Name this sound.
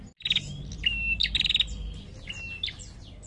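songbird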